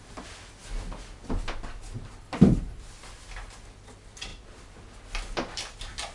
Sound effects > Objects / House appliances
People interaction noise - 7
A series of me recording multiple takes in a medium sized bedroom to fake a crowd. Clapping/talking and more atypical applause types and noises, at different positions in the room. Here interacting with different objects and stuff. Recorded with a Rode NT5 XY pair (next to the wall) and a Tascam FR-AV2. Kind of cringe by itself and unprocessed. But with multiple takes mixed it can fake a crowd. You will find most of the takes in the pack.
FR-AV2, indoor, Interaction-noise, noise, noises, NT5, objects, person, presence, Rode, room, solo-crowd, stuff, Tascam, XY